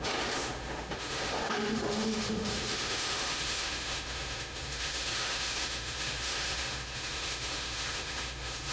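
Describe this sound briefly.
Irregular rustling and swishing noises.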